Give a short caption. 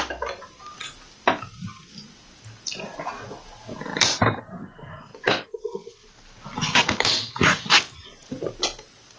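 Irregular clicks, taps and knocks of a laptop's plastic casing being handled and moved about on a workbench.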